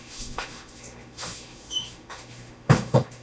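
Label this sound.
microwave oven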